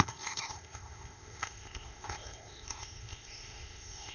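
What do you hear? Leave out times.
Eating sounds: chopsticks clicking against a bowl six or so times at uneven intervals.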